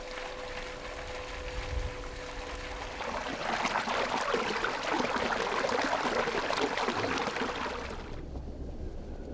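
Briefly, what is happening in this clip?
Chickens clucking and pecking.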